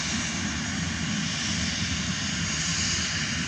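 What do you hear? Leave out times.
CFM56 turbofan engines of a SilkAir Boeing 737-800 running steadily as the airliner rolls along the runway: a continuous jet rumble with a high whine on top.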